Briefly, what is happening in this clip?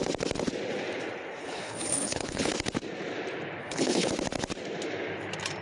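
Short bursts of belt-fed machine-gun fire (M240B and M249 on the range).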